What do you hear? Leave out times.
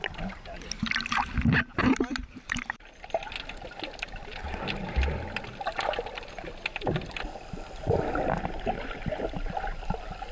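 Sea water moving around an underwater camera: gurgling and sloshing.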